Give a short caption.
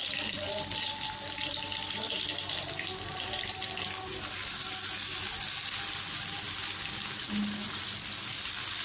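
Sliced onions sizzling in hot oil in a metal wok, loudest right after they go in and settling to a steady hiss.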